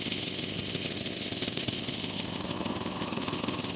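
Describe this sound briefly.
Outrigger fishing boat's engine running steadily, a constant layered hum, with an even hiss above it.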